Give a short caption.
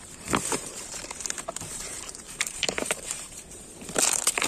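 Fingers scraping and prying in loose gravel and pebbles to dig out a piece of calcite, with irregular small clicks and scrapes of stone on stone.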